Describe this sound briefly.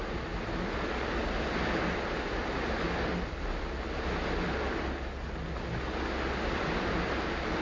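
Heavy tropical rain on a moving car's roof and windscreen, heard from inside the cabin as a steady dense hiss mixed with tyre noise on the flooded road.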